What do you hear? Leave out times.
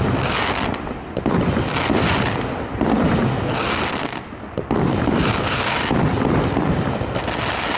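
1.3G display fireworks firing in a continuous barrage: shots and aerial bursts go off one after another with hissing between them, pausing briefly a few times.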